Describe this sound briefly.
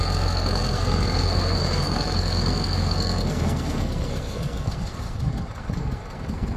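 International 745 XL tractor's four-cylinder diesel engine running while blowing snow.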